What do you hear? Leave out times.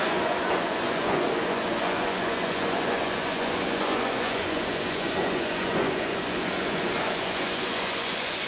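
R44 subway train pulling out of the station, its wheels and motors making a steady, noisy rumble along the rails.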